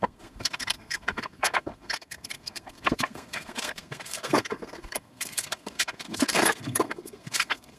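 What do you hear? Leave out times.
Aluminium extrusion profiles, steel corner brackets and hammer nuts handled by hand on a wooden board: irregular metallic clinks, clicks and clatter as the parts are picked up, set down and fitted. A longer scrape comes late on.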